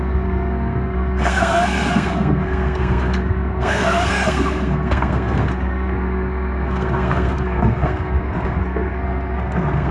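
Tracked log processor's diesel engine running steadily while its processor head grips and feeds a log, with two loud bursts of cracking, splintering wood and squealing about a second and a half and four seconds in as limbs are stripped.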